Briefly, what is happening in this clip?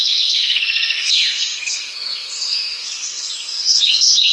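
Birdsong.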